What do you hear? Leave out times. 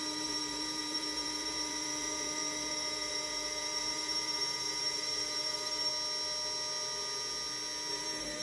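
CNC router spindle running at speed with a steady whine, its 0.5 mm conical engraving bit cutting fine V-carved lines into birch plywood.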